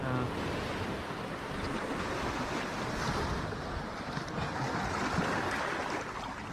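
Sea surf washing and breaking over shoreline rocks, a steady rushing.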